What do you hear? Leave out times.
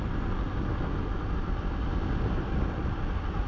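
Honda XRE300's single-cylinder engine running steadily at a cruise of about 85 km/h, mixed with wind and road noise.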